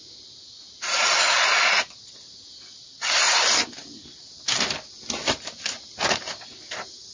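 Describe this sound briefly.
A fully serrated Spyderco Byrd Harrier 2 blade slicing through sheets of printed paper, about a dozen separate rasping cuts with short pauses between. The first few are faint; the later ones are louder.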